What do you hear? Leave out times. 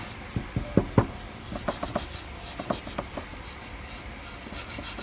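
Thin wooden slats being handled and slid against one another on a workbench.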